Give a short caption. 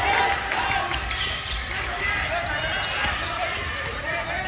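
Basketballs bouncing on a hardwood gym floor, with players' voices and calls echoing around the hall.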